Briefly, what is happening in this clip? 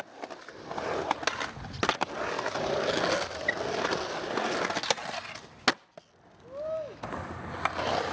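Skateboard urethane wheels rolling over rough concrete, with repeated sharp clacks and slaps of board pops and landings and scrapes of the trucks on the coping.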